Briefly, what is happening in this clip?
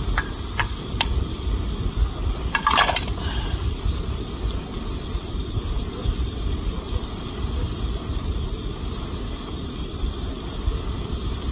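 Steady, high-pitched chorus of insects chirring in the forest.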